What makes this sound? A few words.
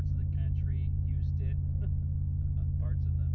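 car interior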